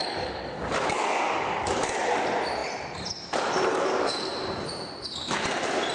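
Squash rally: the ball cracking off rackets and the court walls, several sharp impacts a second or two apart, with rubber-soled shoes squeaking on the wooden court floor.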